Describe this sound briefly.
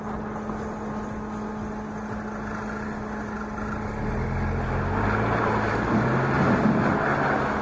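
Chevrolet Niva's engine revving up and down repeatedly, its pitch rising and falling again and again, as the car sits bellied on its axle in a rut and tries to pull free.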